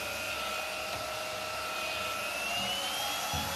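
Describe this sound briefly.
VICSONIC S7 cordless stick vacuum cleaner running steadily, its motor giving a high whine over the rush of air.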